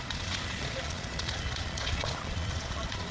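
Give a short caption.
A burning thatched roof crackling and popping with many sharp snaps, over a steady low rumble.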